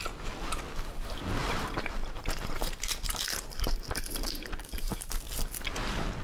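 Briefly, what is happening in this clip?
Crunching and chewing of shrimp that are still frozen, with the crisp cracking of shells and frozen flesh.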